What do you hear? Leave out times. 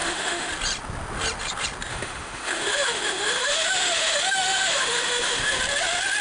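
Scale RC crawler's electric motor and gearbox whining, the pitch rising and falling as the throttle is worked while the truck crawls through wet mud and shallow water, over a rough crunching noise from the tyres.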